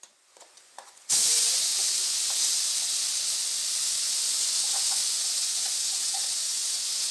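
Ground drumstick-leaf (murungai keerai) paste dropped into hot tempering oil with mustard seeds and urad dal, setting off a loud, steady sizzling hiss that starts suddenly about a second in.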